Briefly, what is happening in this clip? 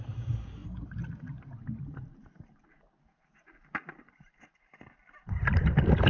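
Scuba diver breathing underwater through a regulator.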